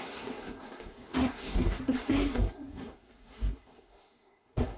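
Cardboard scraping and rustling as an air fryer's retail box is slid out of its shipping carton, followed by a few short dull knocks as the boxes are set down and moved.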